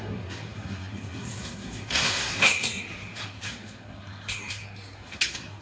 Wollankstraße, Berlin - in front of a supermarket, shopping trolleys, customers. The supermarket is attracting many inhabitants of Soldiner Kiez. Sometimes they stop for a chat.
[I used the Hi-MD-recorder Sony MZ-NH900 with external microphone Beyerdynamic MCE 82]
Wollankstraße, Berlin - Vor dem Supermarkt, Einkaufswägen, Kunden. Der Supermarkt zieht viele Einwohner aus der Umgegend an. Manchmal ist sogar Zeit für einen kurzen Schwatz.
[Aufgenommen mit Hi-MD-recorder Sony MZ-NH900 und externem Mikrophon Beyerdynamic MCE 82]
Berlin, Germany, 13 October 2012